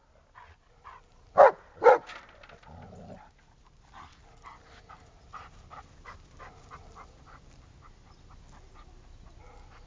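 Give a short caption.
Giant Schnauzer barking at a horse.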